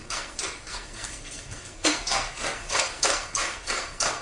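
Hand-twisted seasoning mill grinding over raw chicken breasts: a run of short grinding clicks, about four a second, faint at first, then after a short pause a louder run from about two seconds in.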